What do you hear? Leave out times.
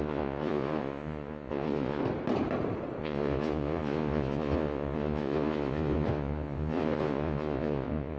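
Aerial fireworks bursting in a rapid, continuous barrage.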